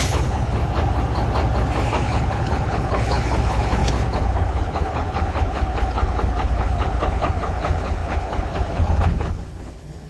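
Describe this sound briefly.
Detroit Series 60 14.0 L diesel idling roughly, heard from inside the cab, with a regular sharp ticking over its rumble; it is running poorly because of leaking fuel injectors stuck open.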